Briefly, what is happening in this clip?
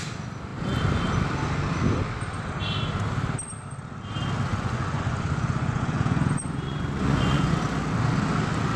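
Dense road traffic close by.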